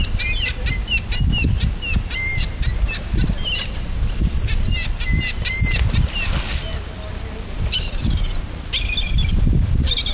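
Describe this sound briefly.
Seabirds feeding over water.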